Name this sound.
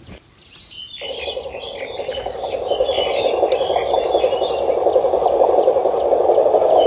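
RC truck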